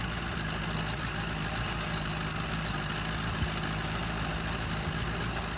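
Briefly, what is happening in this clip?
Mercury outboard motor running at a steady speed, pushing the boat along: an even, low engine hum over the rush of water from the wake.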